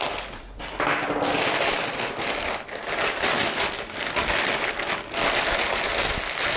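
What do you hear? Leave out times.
Parcel packaging crinkling and rustling as it is handled and opened by hand, in irregular bursts.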